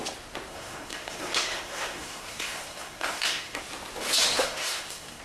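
Young kittens scampering and scuffling on a hardwood floor and a cardboard scratcher box: faint scattered paw taps and a few brief scratchy scuffles, the loudest a little past the middle.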